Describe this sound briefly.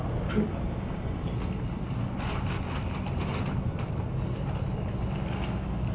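Steady rumbling handling and rubbing noise on a handheld phone's microphone while walking through a store.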